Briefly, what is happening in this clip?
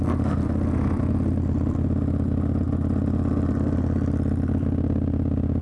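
Motorcycle engine idling steadily and loudly.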